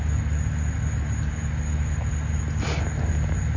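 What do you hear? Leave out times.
Steady high-pitched chorus of insects trilling without a break, over a low steady rumble.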